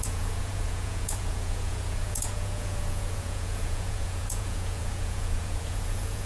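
Computer mouse clicking: single clicks about a second apart, a quick double click around two and a half seconds in, and one more click near four and a half seconds, over a steady low hum.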